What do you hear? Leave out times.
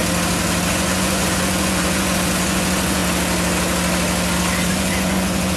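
TSE UP70B-TR cable puller's 61 hp gasoline engine with its 175 CFM air compressor, running steadily.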